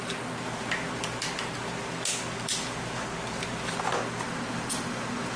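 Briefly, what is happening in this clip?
Clear plastic food trays and lids clicking and tapping as they are handled and set down on a stainless steel table: scattered sharp clicks over a steady machine hum.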